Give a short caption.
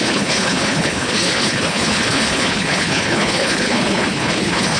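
Freight cars of a long train rolling past: a steady noise of steel wheels on the rails, with faint clicking as the wheels cross the rail joints.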